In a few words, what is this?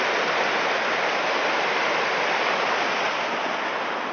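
stream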